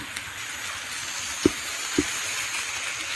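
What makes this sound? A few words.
model train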